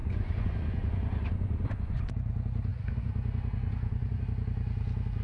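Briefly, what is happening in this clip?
Polaris RZR side-by-side engine running steadily.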